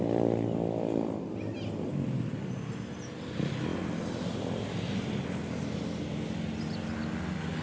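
A motor engine drones steadily with a low pitched hum, swelling about half a second in and then holding level.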